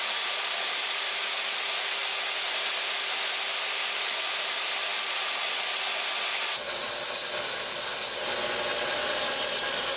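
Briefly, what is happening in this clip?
Steady, loud hiss of power grinding on metal, in several cut-together stretches, the last with an angle grinder's disc.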